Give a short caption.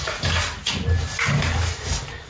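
A few faint, scattered clicks and knocks with low handling noise in between.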